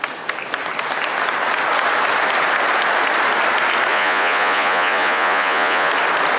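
Audience applauding: a few scattered claps that swell within about two seconds into steady, dense applause.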